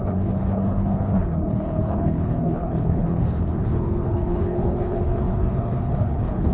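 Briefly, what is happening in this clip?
Supercharged 6.2-litre Hemi V8 of a stock 2016 Dodge Challenger SRT Hellcat at full throttle, heard from inside the cabin.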